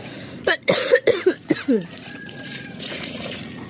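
A woman coughing in a short fit of several coughs in the first half, followed by a faint steady hiss.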